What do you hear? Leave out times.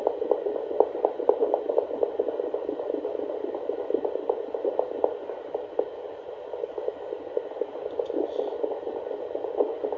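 Handheld fetal Doppler monitor playing the fast, pulsing whoosh of unborn kittens' heartbeats picked up through a pregnant cat's belly.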